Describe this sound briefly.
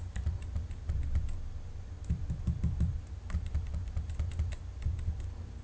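Computer keyboard keys being pressed repeatedly, faint irregular clicks as the cursor is moved down through a text file, over a low steady hum.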